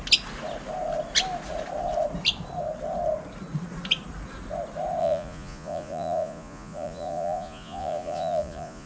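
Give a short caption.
A dove cooing over and over, short low coo notes repeated in little groups with brief gaps.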